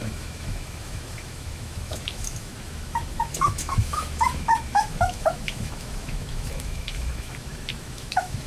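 Labrador puppies about three weeks old whimpering and yipping: a quick run of about a dozen short, high squeaks in the middle, the last ones dropping in pitch, then one more squeak near the end.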